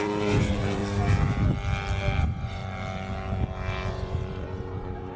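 Engine and propeller of a radio-controlled aerobatic model aeroplane in flight, a steady buzzing note whose pitch drifts slowly down. It grows fainter about halfway through.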